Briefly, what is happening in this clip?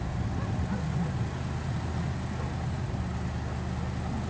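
Diesel engine of heavy construction equipment running steadily.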